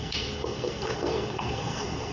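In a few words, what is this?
chewing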